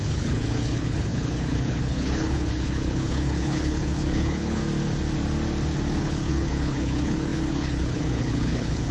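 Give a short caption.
ATV (quad bike) engine running under way, loud and steady, its pitch shifting a little as the throttle changes.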